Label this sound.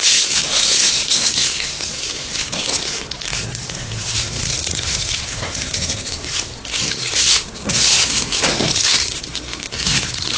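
aluminium foil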